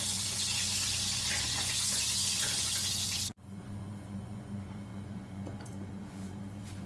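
Hot oil sizzling loudly in a frying pan as the last fried eggplant slices are lifted out with tongs; the sizzle cuts off abruptly about halfway through, leaving a steady low hum with a few faint ticks.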